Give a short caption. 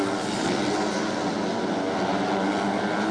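Several 125cc dirt-track racing motorcycles running at race speed. Their engines overlap in a steady loud drone that rises and falls in pitch as the riders go on and off the throttle through the turns.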